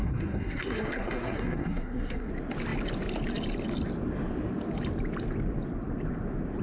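Water lapping and sloshing against a kayak's hull, with scattered light clicks and knocks from handling a freshly caught kahawai and the landing net.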